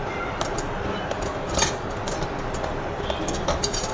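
A few light metallic clicks of steel tongs gripping and turning a bhakhri over an open gas-burner flame, the clearest about two seconds in, over a low steady hiss.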